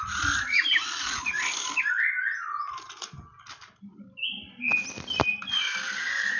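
Small electric motor and gears of a toy remote-control off-road car whining, the pitch rising and falling as it speeds up and slows down. There is a short pause a little past the middle. The long-stored toy still runs.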